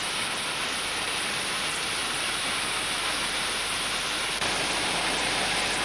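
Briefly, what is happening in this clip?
Steady hiss of steam and running noise from South African Railways class 25 condensing steam locomotive 3511, with no exhaust beat.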